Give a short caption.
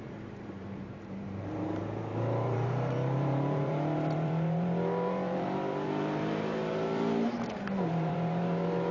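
Renault Clio RS engine through a Prowler aftermarket exhaust, heard from inside the car on the move. It first holds a steady cruise.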